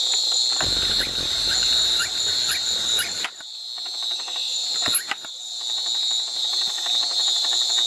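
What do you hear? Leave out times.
Night-time tropical rainforest insect chorus: a steady, high-pitched drone.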